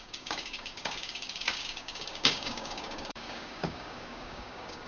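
Bicycle freewheel hub clicking rapidly as the wheel turns without pedalling. About three seconds in it cuts off abruptly to a steadier background noise with a few separate knocks.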